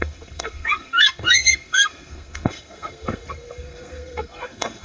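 Newborn puppies squealing in short, high-pitched cries, a cluster of about five between one and two seconds in, with a few sharp knocks between.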